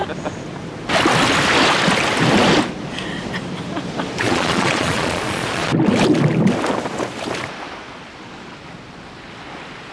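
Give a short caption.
Ocean surf.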